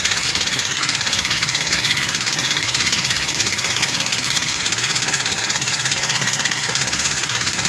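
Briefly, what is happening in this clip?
Engine of a small trailer-mounted borehole drilling rig, running steadily as it powers the hydraulic drill head.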